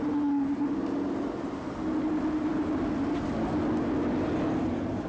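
An Aston Martin convertible's engine running at low revs as the car pulls slowly past and away, a steady drone that dips briefly about one and a half seconds in.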